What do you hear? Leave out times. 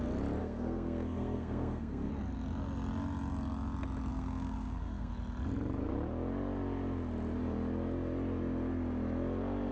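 Can-Am Outlander 1000's V-twin engine running close by, revving up and down with the throttle over rough ground.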